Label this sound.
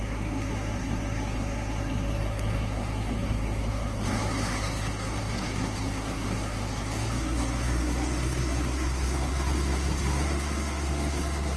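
tractor engine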